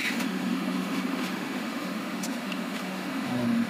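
A brief rustle right at the start, then a faint steady low hum with a few light ticks.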